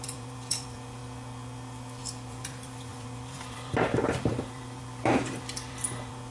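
Metal hand tools clinking on a workbench as needle-nose pliers are picked up: a short clatter a little past halfway and a single sharp click about a second later, over a steady electrical hum.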